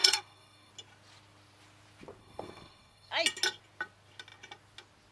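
Metal barbecue tongs clinking: a sharp, ringing clink just after the start, then a few lighter clicks about four to five seconds in.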